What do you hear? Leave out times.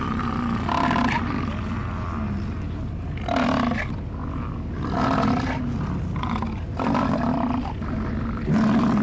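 American bison bellowing: a series of long, low, roaring calls, about six or seven in a row, over a steady low rumble.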